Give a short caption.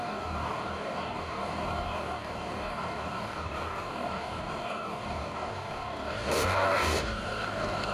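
A vehicle's engine runs steadily while it stands still.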